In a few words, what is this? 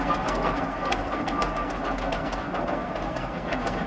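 diesel locomotive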